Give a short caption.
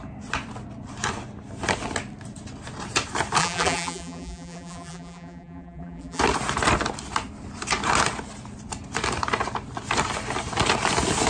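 Paper packaging crinkling and rustling as it is handled.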